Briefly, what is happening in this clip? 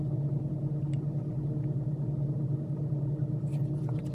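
Steady low hum of room background, with a few faint light clicks.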